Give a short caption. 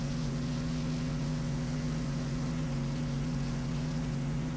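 Steady electrical mains hum picked up by the sound system.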